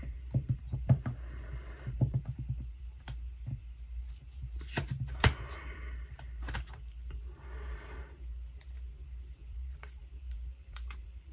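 Small handling sounds of paper crafting: scattered light clicks and taps with a few short rustles of paper and sticker sheets, over a steady low hum.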